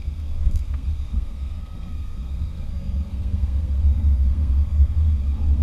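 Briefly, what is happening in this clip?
Land Rover Discovery driving over soft sand while towing a trailer, heard from inside the cabin as a steady low rumble of engine and tyres.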